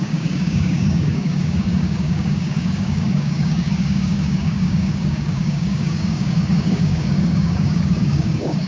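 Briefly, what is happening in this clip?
Jet engine noise from a Boeing 767-300ER's two Pratt & Whitney PW4060 turbofans as the airliner climbs away after takeoff.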